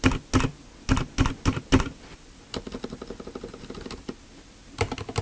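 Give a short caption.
Spacebar of a Filco Majestouch Convertible 2 keyboard, with Cherry MX Silent Red switches and a Costar-style stabilizer, pressed over and over.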